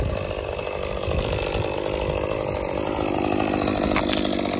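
Gasoline chainsaw running steadily while cutting through the limbs of a downed green conifer.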